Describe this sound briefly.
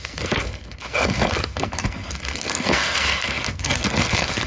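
Scissors snipping, and paper packaging being torn open and crinkled by hand.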